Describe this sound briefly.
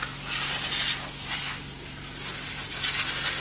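Compressed air hissing from an air-hose nozzle in uneven blasts.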